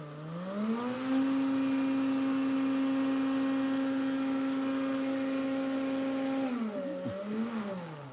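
High-powered countertop blender grinding a dry mix of flaxseed and powders. The motor dips in pitch, climbs to a steady high whine that holds for several seconds, then winds down and stops near the end.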